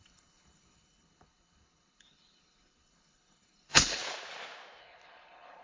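A single rifle shot from a .17 HMR rimfire about four seconds in: one sharp crack followed by about a second and a half of echo dying away.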